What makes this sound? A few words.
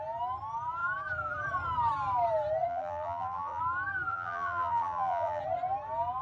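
siren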